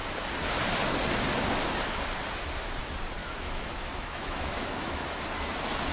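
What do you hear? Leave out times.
Ocean waves washing.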